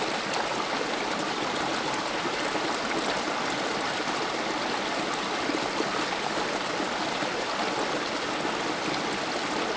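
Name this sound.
stream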